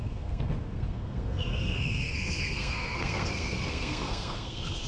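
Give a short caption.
Go-kart tyres squealing on a polished concrete indoor track over the kart's steady rumble and vibration.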